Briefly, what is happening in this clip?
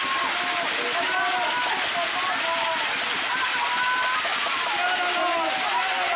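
Many voices of players and spectators shouting and talking over one another at an outdoor football game, with no single voice standing out.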